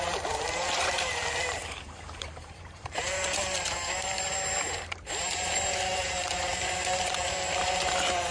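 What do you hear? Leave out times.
Small electric motors of a remote-control toy bulldozer whirring as its tracks and blade push through sand, with light clicking from the gears, pausing briefly a couple of times.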